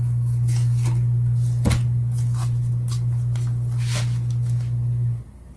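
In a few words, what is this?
cardboard box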